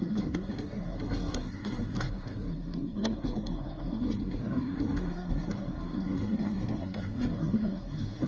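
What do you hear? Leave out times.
Mountain bike rolling over a rough dirt and gravel track, heard through the handlebars: a steady low rumble of tyres and frame vibration, peppered with frequent small clicks and rattles.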